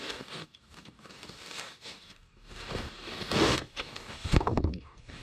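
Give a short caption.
Worn fabric battery blanket being pulled and torn off a car battery by hand: irregular rustling, scraping and ripping.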